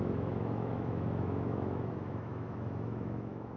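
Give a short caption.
Diesel locomotives of a long grain train working, a steady low engine drone with a hissy rumble.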